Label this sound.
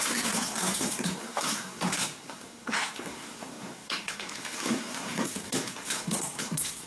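dog claws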